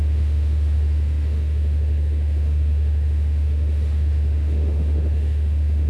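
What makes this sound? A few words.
engine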